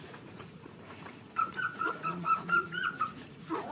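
Nursing puppies whimpering: a quick run of about eight short, high squeaks starting about one and a half seconds in, then one more short whine near the end.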